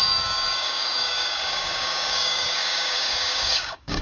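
Makita 36V cordless plunge track saw running at full speed with a steady high whine, then switched off about four seconds in, its whine falling as the blade spins down.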